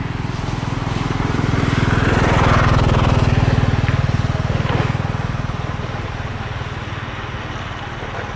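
A motor vehicle driving past, growing louder to a peak a little under three seconds in and then slowly fading away.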